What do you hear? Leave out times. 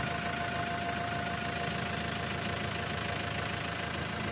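New Holland TS6020 tractor's diesel engine idling steadily at an even speed, heard up close.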